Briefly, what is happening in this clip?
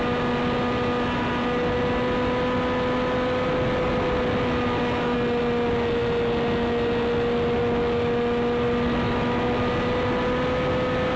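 Model plane's motor and propeller running at a steady, loud whine, close to the onboard microphone.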